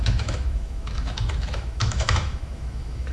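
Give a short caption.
Typing on a computer keyboard.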